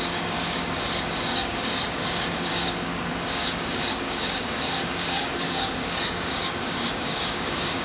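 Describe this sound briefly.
Metal lathe running, its chuck spinning a brass fitting as the tool turns it down.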